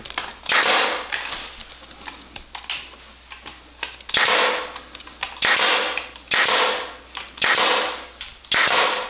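Pneumatic brad nailer firing nails into willow sticks, about seven sharp shots. Each shot is followed by a short fading hiss. There is one shot early, a pause of several seconds, then a run of shots about a second apart from the middle on.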